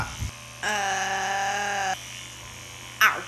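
Handheld percussion massage gun running with a steady low buzz. A girl's voice holds one long steady tone for about a second and a half, starting about half a second in, with short vocal sounds just before it.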